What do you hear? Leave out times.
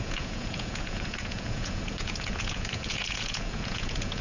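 Hotpot broth boiling in a rectangular pot on a cassette gas stove.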